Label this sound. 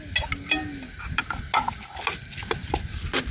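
spoon and pot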